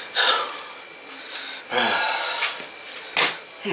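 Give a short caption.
A man breathing hard and forcefully, with strained, wheezing exhales from the effort of bending a 1/4-20 steel bolt by hand.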